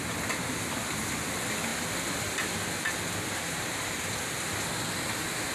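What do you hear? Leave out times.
Heavy rain pouring down, a steady dense hiss, with a few sharp clicks scattered through it.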